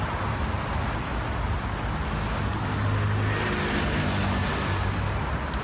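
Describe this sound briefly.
Road traffic going by.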